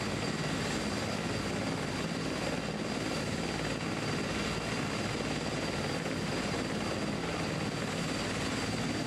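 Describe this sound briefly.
Steady, unchanging mechanical drone with a thin constant high whine over it, heard from inside a stationary car's cabin.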